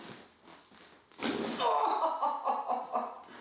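Chiropractic thrust to the middle thoracic spine on the patient's exhale: a sudden burst of sound about a second in, followed at once by the patient's voice crying out for about a second and a half.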